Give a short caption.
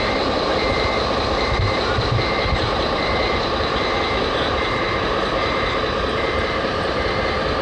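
RC dump truck's reversing beeper sounding a steady, evenly spaced beep over a faint running motor.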